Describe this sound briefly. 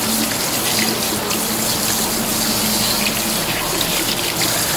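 Tap water running into a plastic basket while gloved hands rinse and rub skinned shark fillets under the stream, with small splashes and wet handling sounds.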